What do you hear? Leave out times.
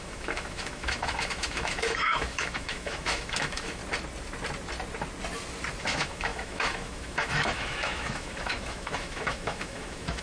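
Irregular clicks, taps and knocks of the sheet-metal chassis and plastic parts of a disassembled Sony HCD-CP300 micro hi-fi being handled and shifted.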